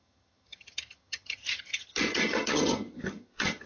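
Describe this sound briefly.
Utility-knife blade and plastic bottle caps being handled and scraped: a scattering of short clicks and scrapes.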